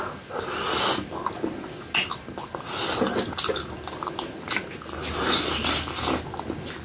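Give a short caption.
A person eating with their fingers close to the microphone: chewing and lip smacking, with many sharp wet clicks at irregular intervals, and fingers being sucked clean.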